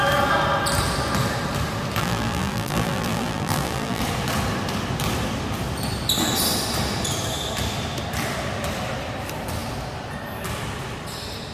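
A basketball bouncing and being dribbled on an indoor court floor, with players' footfalls and a few short high shoe squeaks a little past the middle, echoing in a large sports hall.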